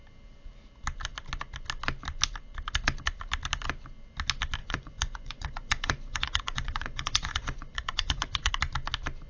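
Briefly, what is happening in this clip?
Fast typing on an NK65 Entry mechanical keyboard with lubed, filmed Turquoise Tealio linear switches under PBT Cherry-profile keycaps.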